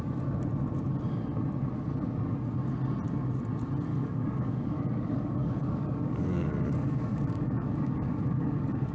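Moesta Sheriff pellet smoker running with its lid open: a steady low hum and rumble, with faint steady tones above it.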